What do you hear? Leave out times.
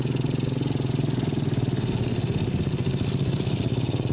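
Small motorcycle engine running steadily as the bike rides along.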